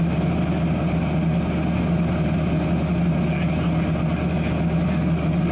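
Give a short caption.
Cessna 172SP's Lycoming IO-360 four-cylinder engine and propeller droning steadily in flight, heard inside the cabin with a hiss of airflow over it.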